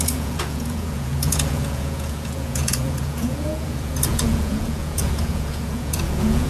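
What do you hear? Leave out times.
Irregular sharp clicks and ticks of a screwdriver against the screws and metal of a motorcycle luggage rack as it is fastened down, over a steady low hum.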